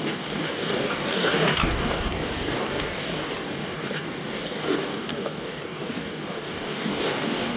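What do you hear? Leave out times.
Sea washing steadily against shore rocks.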